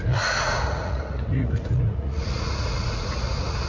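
Deep diaphragmatic breathing in a paced breathwork round: a short, forceful exhale about half a second in, then a long, deep inhale starting about two seconds in.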